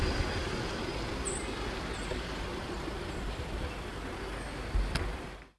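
Outdoor ambience: a steady, even rumble-and-hiss with a few short faint high chirps. A single click comes near the end, and the sound then fades out to silence.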